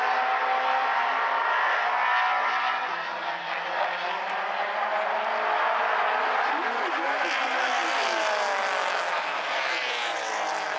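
Several mini stock race cars running at racing speed around an oval track, their engine notes rising and falling against each other as they accelerate and lift. The sound grows brighter for a few seconds past the middle as the cars come by closer.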